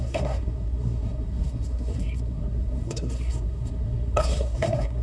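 Light metallic clinks and taps of aluminium camping pots being handled, a handful of them, the loudest right at the start and again about four and a half seconds in. A steady low hum runs underneath.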